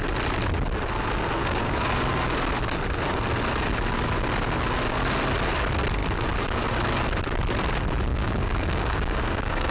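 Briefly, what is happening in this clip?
Motorcycle on the move.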